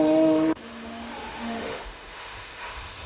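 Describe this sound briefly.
Two rally cars passing on a gravel stage, engines at full throttle.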